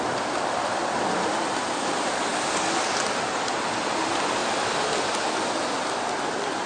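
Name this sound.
outdoor ambience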